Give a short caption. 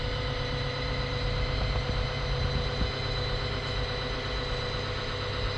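Ultraflex electro-mechanical hatch lifter (electric ram) running steadily with a continuous motor hum and whine as it slowly raises the boat's engine hatch.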